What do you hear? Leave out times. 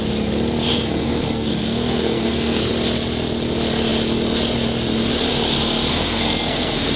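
ATV engine, a four-stroke single, running at a fairly steady trail speed under a continuous hiss of wind and tyre noise.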